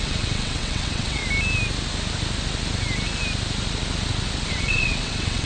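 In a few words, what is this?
beeper collar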